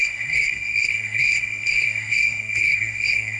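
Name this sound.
cricket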